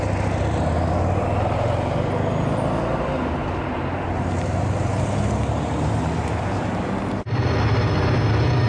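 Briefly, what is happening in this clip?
Maryland Midland freight train running by, with EMD diesel locomotive engines and rolling freight cars making a steady, continuous sound.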